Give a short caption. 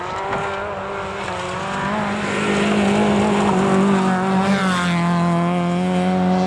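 Rally cars driven hard on a gravel stage. Their engines rev high and drop back at each gear change as the cars approach and pass. The sound changes abruptly several times, from one car to the next.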